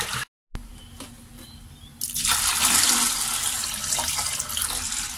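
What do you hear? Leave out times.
Tap water running into a stainless steel bowl of split mung beans being rinsed in a steel sink, and the cloudy rinse water poured off into the sink. The water comes in three long loud spells with quieter stretches between.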